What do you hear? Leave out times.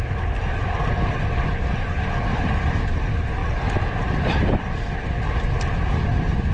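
Wind buffeting the microphone during a ride: a steady, rumbling rush of noise with no breaks.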